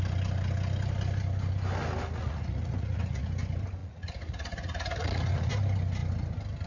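1924 Maxim fire engine's Buda inline-six flathead engine running under way. The engine note drops away briefly a little past halfway, then comes back stronger as it pulls.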